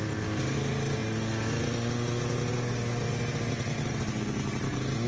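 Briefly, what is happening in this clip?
Arctic Cat F7 snowmobile's two-stroke twin running through a D&D aftermarket pipe and Jaws silencer can while riding a trail. The engine note holds steady.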